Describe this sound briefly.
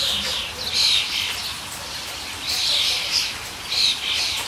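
Parrots calling over steady rain.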